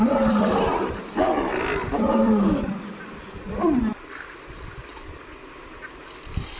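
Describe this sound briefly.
A lion's roars and growls, a run of drawn-out calls one after another, each falling in pitch.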